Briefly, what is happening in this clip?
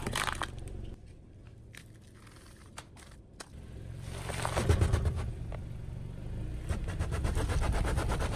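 A car's tyres rolling over and crushing objects, with bouts of crunching and cracking between stretches of low engine running.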